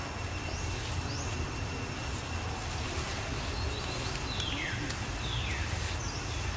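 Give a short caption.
Outdoor ambience: a steady low rumble under a faint, steady high tone, with short high chirping calls that fall in pitch, heard now and then in small clusters.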